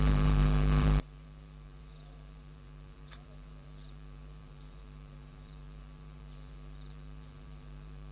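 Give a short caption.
Electrical mains hum: a steady low buzz made of many even tones.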